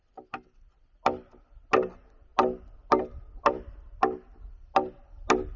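Repeated blows of a tool on wood: a few light taps, then about nine sharp, evenly spaced strikes, a little under two a second, each with a brief ringing tone.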